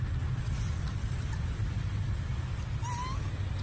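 An infant long-tailed macaque gives one short rising squeak about three seconds in: the cry of a baby being weaned from nursing. Under it runs a steady low rumble.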